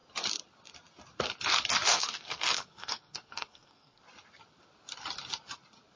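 Paper courier envelope rustling and crinkling as it is handled, in irregular bursts, loudest about one to two seconds in.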